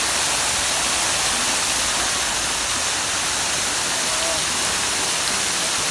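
Steady rush of water splashing in a large public fountain, an even hiss with no breaks.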